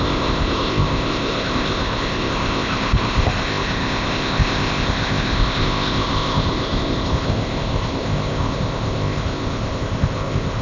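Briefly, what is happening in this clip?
A rocky forest stream running fast over rocks: a steady rush of white water.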